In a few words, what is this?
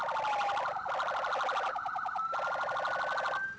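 siren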